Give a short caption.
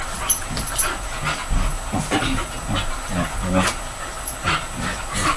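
A collie-type dog whining and vocalizing in short bursts during rough play.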